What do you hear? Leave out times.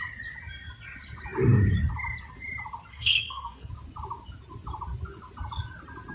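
Birds calling.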